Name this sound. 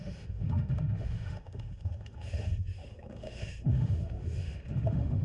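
hull scrubbing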